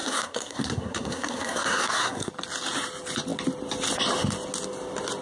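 Paper crinkling and rustling in irregular crackles as the layers of a homemade paper package are handled and peeled apart.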